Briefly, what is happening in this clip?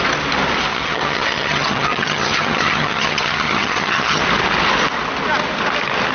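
Ice hockey play: skate blades scraping and carving on the ice, with sticks and puck clacking.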